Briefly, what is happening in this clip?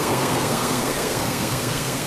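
Steady heavy rain hissing.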